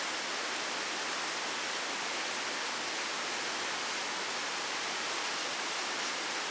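Steady, even rushing noise that does not change, with no clicks or other distinct sounds in it.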